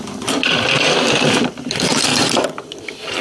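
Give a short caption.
Objects being handled and moved close to the microphone.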